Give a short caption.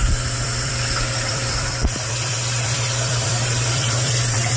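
A steady rushing hiss over a low hum.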